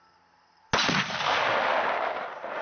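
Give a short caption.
Tannerite exploding.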